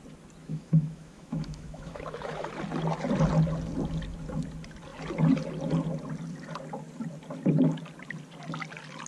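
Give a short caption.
Canoe paddling.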